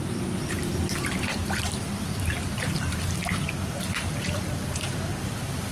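Hooked Mozambique tilapia splashing at the surface of a small pond as it is reeled in: a run of small, sharp splashes and drips, the sharpest about three and a half seconds in.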